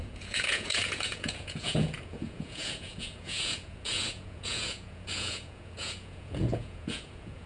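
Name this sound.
aerosol spray can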